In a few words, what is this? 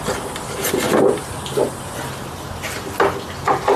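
mallet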